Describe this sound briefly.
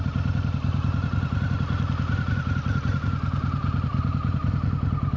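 2004 Harley-Davidson V-Rod's liquid-cooled Revolution V-twin idling steadily through Screamin' Eagle exhaust.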